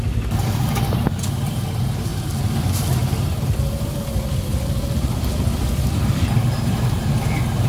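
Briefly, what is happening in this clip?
Motorcycle engine of a becak motor (motorcycle-sidecar taxi) running steadily under way, a low rumble heard from inside the sidecar.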